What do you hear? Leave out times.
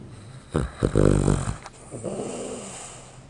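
Cavalier King Charles Spaniel snoring in its sleep.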